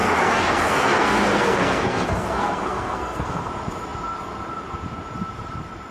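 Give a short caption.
South West Trains Class 444 Desiro electric multiple unit passing at speed.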